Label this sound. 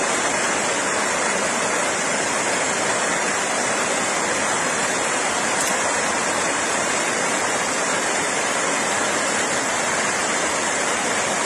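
flowing water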